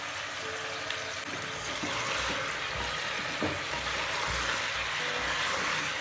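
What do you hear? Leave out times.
Chopped vegetables sizzling as they are sautéed in a pressure cooker on a gas burner, stirred with a spatula, with a few short knocks of the spatula against the pot.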